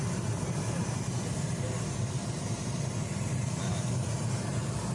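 High-pressure gas burner (kompor jos) burning under a stock pot, a steady low rumble.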